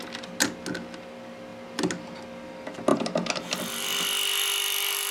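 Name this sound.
lathe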